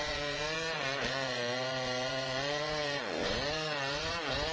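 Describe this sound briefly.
Stihl MS381 two-stroke chainsaw cutting through a tree trunk.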